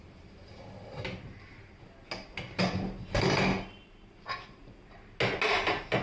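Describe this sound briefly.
Stainless steel pressure cooker lid being worked loose and lifted off, its pressure already released.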